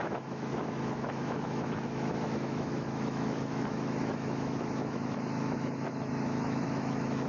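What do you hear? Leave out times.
Riverboat's engine running steadily under way, a constant hum under the rush of water and wind on the microphone.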